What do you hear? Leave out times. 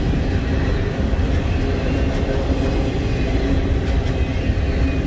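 CN double-stack intermodal container train rolling past at close range.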